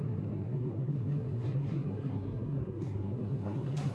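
Steady low background hum of room tone, with a faint rustle of movement near the end.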